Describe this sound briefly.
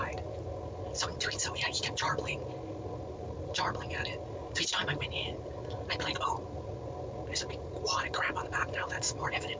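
A woman whispering softly close to the microphone, in short scattered bursts, with brief mouth and lip clicks in between.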